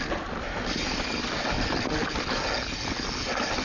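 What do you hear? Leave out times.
Mountain bike riding down rocky dirt singletrack: tyres crunching over loose stones and the bike rattling with many small irregular clicks, over a constant low rumble of wind on the microphone.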